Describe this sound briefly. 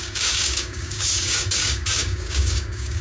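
A hand rubbing and spreading dry spice powder (paprika, pepper, garlic powder) over aluminium foil.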